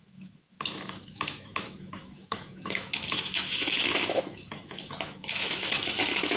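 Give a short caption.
Close-up biting and crunching of a frozen blue ice block, sharp crackly crunches with chewing between them.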